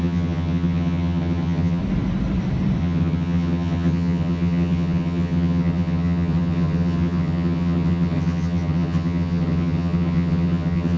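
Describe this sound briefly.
Steady cabin rumble and hum inside an Airbus A319 taxiing after landing, its engines at idle.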